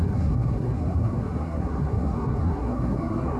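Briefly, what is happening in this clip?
Diesel-electric locomotives of an approaching double-stack freight train: a steady low engine rumble with a faint whine, growing steadily louder as the train nears.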